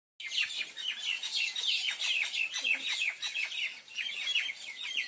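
Morning chorus of many small birds chirping from the trees: a dense stream of short, quick falling notes, many overlapping, starting about half a second in.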